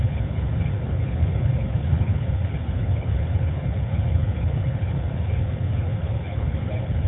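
Steady low outdoor rumble at night, with a faint high chirp repeating evenly about two to three times a second.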